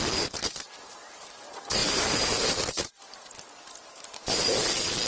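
Corded electric jackhammer driving a steel pipe of a Diamond Pier footing down into sandy soil. It runs in three bursts of about a second each, with short pauses between.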